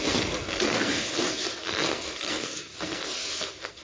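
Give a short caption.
Soft, uneven rustling of cotton karate uniforms and bare feet shuffling on foam mats as the two practitioners move and reset.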